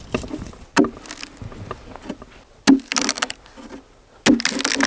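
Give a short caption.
Long-handled chisel driven into the hollow of a pine log: about six sharp wooden knocks.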